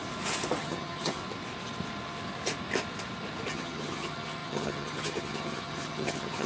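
Packaging being handled: scattered light clicks and a brief rustle from a toy figure's cardboard box and plastic tray, over a steady room hum, with the sharpest click about two and a half seconds in.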